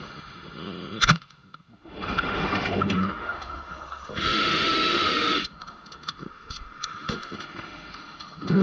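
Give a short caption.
Scuba diver breathing through a regulator underwater.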